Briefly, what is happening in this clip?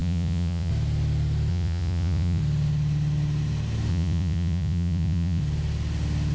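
Cabin noise of a Cessna 310C twin in cruise at 2200 RPM: its two engines and propellers drone steadily.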